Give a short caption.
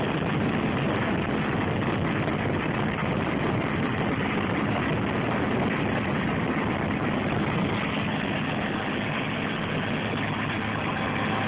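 Tractor engine running steadily under load, driving a Tozamet FG-650B soil stabilizer whose rotor churns through snow-covered soil; a steady low drone over a dense mechanical rumble.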